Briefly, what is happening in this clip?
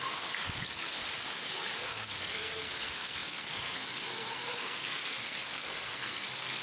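Heavy rain falling steadily onto a wet concrete lane and the surrounding roofs and puddles: a dense, even hiss that doesn't let up.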